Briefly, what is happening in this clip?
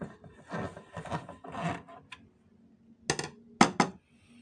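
Hands handling the plastic panels and cables of a copier's scanner unit: scattered clicks and knocks with rustling between them.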